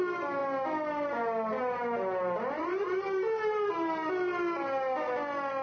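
Mini 3D-printed Thunderbolt 1003 siren sounding loudly. Its pitch falls slowly, climbs sharply about two and a half seconds in, then slides down again, and the tone pulses as the rotating horn sweeps round.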